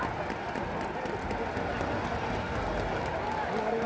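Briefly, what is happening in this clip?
Baseball stadium crowd: a steady din of many voices with scattered clapping and occasional calls rising out of it.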